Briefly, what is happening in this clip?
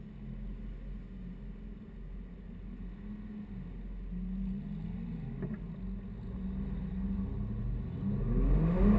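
Car engine idling low and steady in slow traffic.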